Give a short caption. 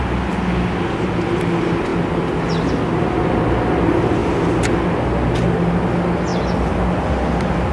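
A steady low mechanical hum, like a motor running at a distance, with a few short high chirps.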